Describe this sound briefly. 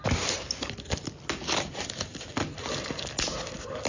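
Cardboard parcel being handled and turned over, with its packing tape and paper invoice crinkling and a metal nail cutter scraping at the tape. Several sharp taps and knocks.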